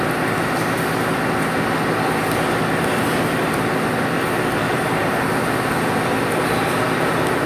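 A steady, even rumbling noise that does not change, with no distinct knocks or strokes standing out.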